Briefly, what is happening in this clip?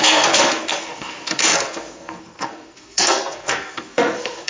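Socket ratchet clicking as it undoes a car bonnet's hinge bolt, the pawl ticking in a fast run of clicks.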